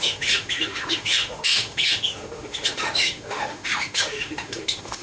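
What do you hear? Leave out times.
Budgerigar chattering: a fast, continuous run of short chirps, clicks and warbles.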